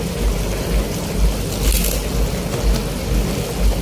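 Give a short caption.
Noodle soup broth simmering in a grill pan over a gas stove: a faint, steady bubbling hiss.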